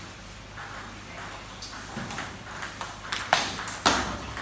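Table tennis rally: the plastic ball clicking sharply off the paddles and bouncing on the table, the hits beginning about two seconds in and coming quickly near the end.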